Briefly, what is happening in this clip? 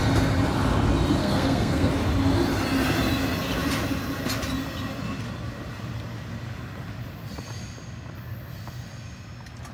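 Norfolk Southern double-stack intermodal freight cars rolling past over a grade crossing, wheels clattering on the rails with a steady low hum, the train braking as it comes down the grade.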